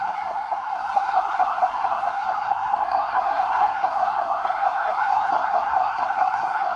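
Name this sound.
siren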